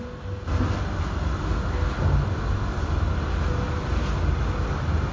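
Hot cooking oil sizzling steadily around a single test chip in a frying pan, a sign the oil is hot enough for frying. It turns louder and hissier about a second in, with a low rumble underneath and a few faint pops.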